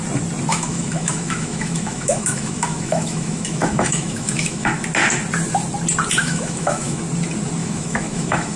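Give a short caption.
Wooden spoon beating raw eggs and salt in a ceramic bowl: irregular wet taps and knocks of the spoon against the bowl.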